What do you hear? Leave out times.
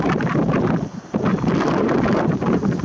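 Wind buffeting the camera's microphone: a loud, steady rush with a few brief lulls.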